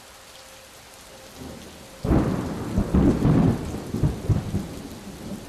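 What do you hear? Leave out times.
Steady rain hiss.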